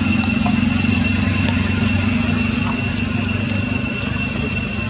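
A steady low hum with two steady high-pitched whines above it, and a couple of faint clicks in the first two seconds.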